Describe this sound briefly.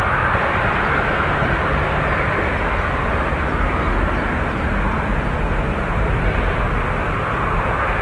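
Airbus A380's four jet engines running at low thrust as the airliner sits on the runway before take-off: a steady rumble and hiss.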